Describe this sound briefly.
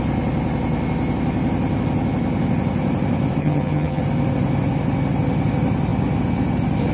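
Overloaded front-loading washing machine in its final spin: a steady motor whine over a low rumble from the drum, its pitch creeping slowly upward as the drum gathers speed.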